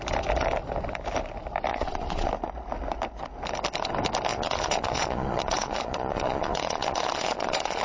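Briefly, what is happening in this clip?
Wind and tyre noise picked up by an action camera mounted on a road bike riding along a tarmac lane, a steady rush with frequent irregular rattles and knocks from road vibration through the mount.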